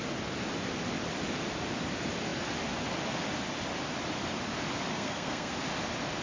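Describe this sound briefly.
Magog River white water pouring over rocks and a dam spillway, a loud, steady rushing with no let-up.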